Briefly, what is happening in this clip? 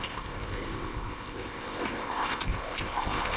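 Small waves lapping and trickling among shoreline rocks and pebbles.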